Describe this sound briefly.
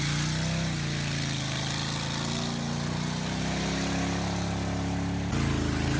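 Pickup truck engine with its catalytic converters cut off, revving up and down as the truck drives through mud, its pitch rising and falling.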